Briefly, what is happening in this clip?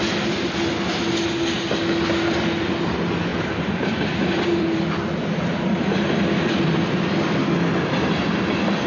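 CSX freight train cars rolling past close by: a steady rumble and clatter of wheels over the rails, with thin wheel tones ringing now and then.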